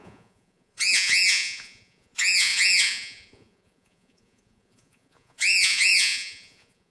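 Cockatiel whistling in three short bursts of quick rising-and-falling chirped notes.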